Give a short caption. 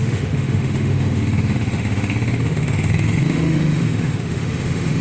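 Electric hair clippers buzzing steadily as they cut hair over a comb.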